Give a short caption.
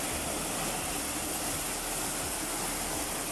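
Mobile maize sheller (corn thresher) running steadily under load, shelling cobs, with husks and chaff blowing out of its discharge chute.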